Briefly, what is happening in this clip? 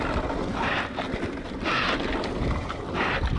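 Scott Scale 970 hardtail mountain bike descending a dirt trail: tyres rolling and the bike rattling over bumps in irregular knocks.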